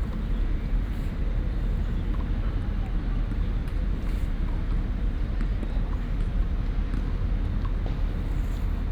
In the playground, In the university
22 February, 11:50